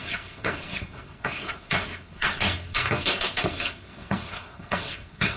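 Chalk striking and scraping across a chalkboard as straight lines are drawn in quick succession: about a dozen short strokes, roughly two a second, a few a little longer in the middle.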